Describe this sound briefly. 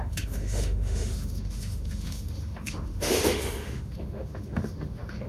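Close-miked eating sounds: chewing and wet mouth noises, with small clicks as rice, dal and curry are mixed by hand on a plate and eaten with the fingers.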